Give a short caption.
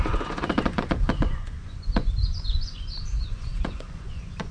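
Handling noise in a plastic fishing kayak: knocks, clicks and two short rasping scrapes.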